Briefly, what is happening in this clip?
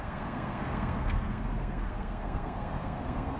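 Road traffic running steadily.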